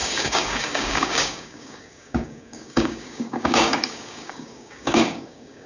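Rustling handling noise, then a few sharp clicks from a key being worked in a scooter's ignition switch, the loudest about two-thirds of the way through.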